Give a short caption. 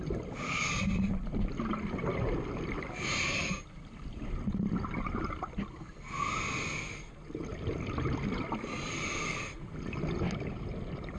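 Scuba diver breathing underwater through a regulator.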